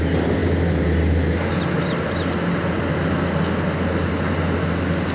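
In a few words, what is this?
diesel engine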